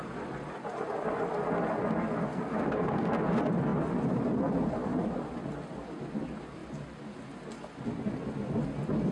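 Thunder rumbling, building to its loudest about two and a half to three and a half seconds in and then dying away, with a smaller swell near the end, over steady rain.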